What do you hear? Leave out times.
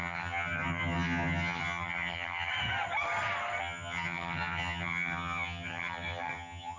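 A flock of birds calling together.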